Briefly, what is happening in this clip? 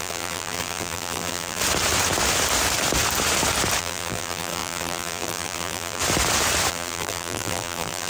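Heavy rain falling steadily, a dense hiss with many single drops striking sharply and irregularly close by.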